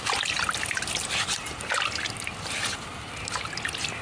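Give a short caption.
Water in a metal strainer bowl of soaking brinjals, splashing and dripping as it is handled.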